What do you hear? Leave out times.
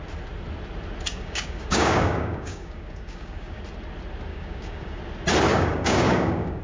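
About seven 10 mm pistol shots, unevenly spaced, some in quick pairs, each with a long echo off the walls of an indoor range.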